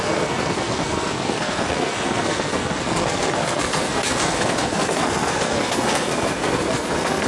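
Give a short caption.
Passenger train running on the rails, its steady rumble mixed with heavy wind buffeting a microphone held out of the carriage window, with a few sharp clicks.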